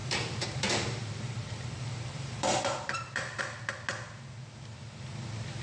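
Metal cookware clanking: a couple of knocks near the start, then a quick run of about six sharp clanks with short ringing as a steel pot of cooked rice is tipped and knocked against the rim of the pot below. A steady low hum runs underneath.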